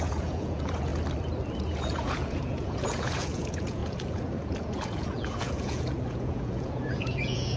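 Steady rushing of river rapids, with a low steady hum underneath and a few short bird chirps.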